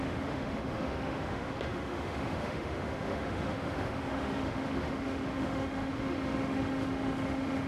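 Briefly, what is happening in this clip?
Steady low mechanical hum with a constant droning tone from a cargo ship's deck crane machinery as it hoists a train car out of the hold.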